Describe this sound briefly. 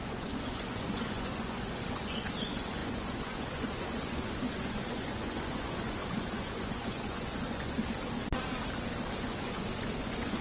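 Steady, high-pitched insect chirring.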